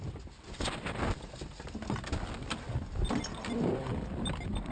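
Several sharp clicks and knocks inside a pickup truck's cab with keys jangling, then the door pulled open from inside by its handle.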